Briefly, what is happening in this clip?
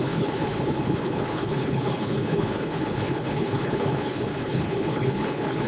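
Robinson R66 helicopter running on the ground, its Rolls-Royce RR300 turboshaft engine turning the main rotor. The sound is steady: a constant turbine whine over the rotor's noise.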